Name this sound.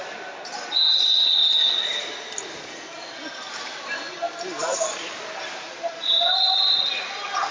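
whistle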